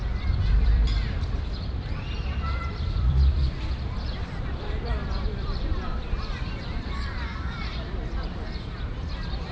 建成公園, Taipei City - in the Park
in the Park